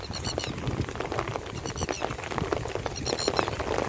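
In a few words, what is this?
rain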